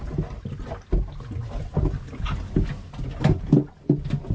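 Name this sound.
water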